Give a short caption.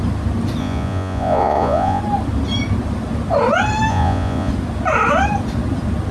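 A mother cat calling to her kittens through a closed door.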